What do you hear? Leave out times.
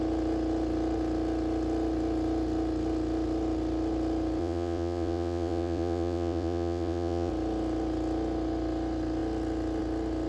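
KTM RC16 MotoGP bike's V4 race engine warming up on a paddock stand.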